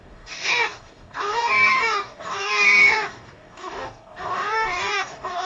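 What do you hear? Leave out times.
Infant crying: a string of wailing cries with short breaths between them.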